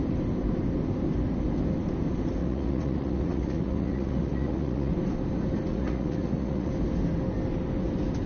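Steady airliner cabin noise on final approach, heard from a window seat: an even low rumble of the jet engines and airflow, with a faint steady hum under it.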